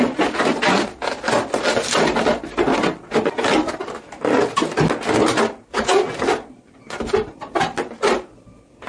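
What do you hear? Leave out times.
Hands handling an inflated rubber balloon and a thin string: irregular rubbing, rustling and light taps.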